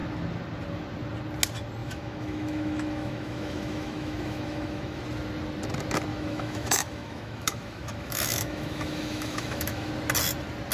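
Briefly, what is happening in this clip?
A small ratchet wrench tightening a cover bolt on a manual chain block, its pawl clicking on each return stroke.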